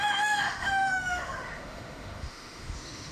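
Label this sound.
rooster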